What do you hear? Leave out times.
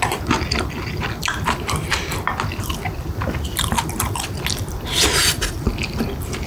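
Eating sounds: a person chewing and biting mouthfuls of rice and pork kimchi stew, with irregular short clicks and smacks of the mouth and spoon.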